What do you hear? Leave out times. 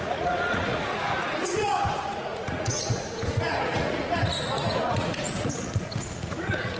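A basketball being dribbled and bouncing on a hardwood gym floor, with players' and spectators' shouting voices echoing around a large gym.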